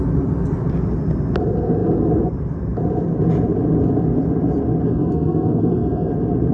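Jet airliner cabin noise in flight: a loud, steady rush with a faint steady hum-tone over it. A single sharp click comes about a second in, and the noise drops in level near the end.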